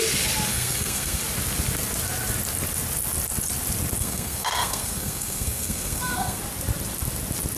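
Beaten egg with chopped spring onion and tomato hitting hot oil in a frying pan: a loud sizzle as it is poured in, easing into a steady hissing fry. A short sharp sound about four and a half seconds in.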